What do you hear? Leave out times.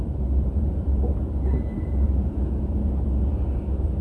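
Steady low road and engine rumble of a car driving, picked up by a dashboard drive recorder.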